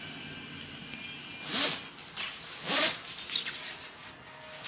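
Zipper on a quilted puffer jacket being pulled in two quick strokes, about two and three seconds in, each with a brief rising-and-falling zip, then a short extra tug.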